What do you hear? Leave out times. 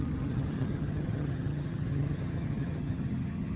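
Race motorcycle's engine heard onboard at speed, its note repeatedly climbing and dropping as it is shifted up and down through the gears, with wind rush over the machine.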